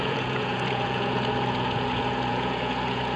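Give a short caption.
Tractor engine running steadily at a constant pitch while pulling a disc harrow through a flooded paddy, growing slightly fainter as it moves away.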